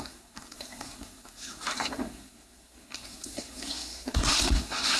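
Paperback book being handled at a table: faint rustles and small taps, then a louder bump and knocks about four and a half seconds in as the book is swung around close to the microphone.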